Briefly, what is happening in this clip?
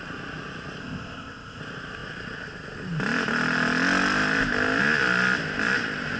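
Dirt bike engine heard from on the bike, revving up and down as it rides through mud, with scattered knocks and clatter over the rough trail.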